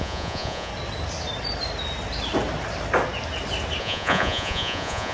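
Three light knocks of small containers being set down on a wooden table, with a run of faint high bird chirps in the background over a low steady hum.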